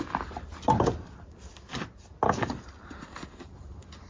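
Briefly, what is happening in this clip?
Footsteps on snow with a handful of knocks and clunks as a cinder block and the wooden plank gate are handled.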